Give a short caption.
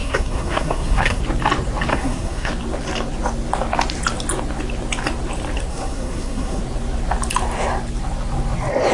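Close-miked mouth sounds of a person chewing food, with many small wet clicks and smacks.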